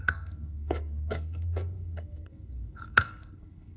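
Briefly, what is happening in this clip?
Chalk being bitten and chewed up close.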